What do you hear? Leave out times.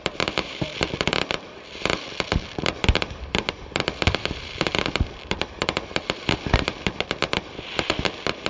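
Fireworks going off in a dense, unbroken barrage.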